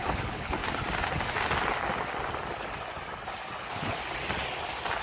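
Wind buffeting the microphone in irregular low gusts over a steady rushing noise.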